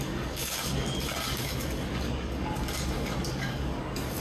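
A knife cutting a freshly fried chicken roll on a plate: a few light clicks and clinks of the knife against the plate, about a second in and again, louder, near the end.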